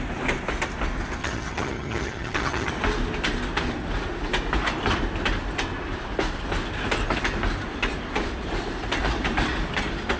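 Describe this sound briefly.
Loaded ballast hopper wagons of a freight train rolling past, their wheels clicking over the rail joints in a steady clatter and rumble.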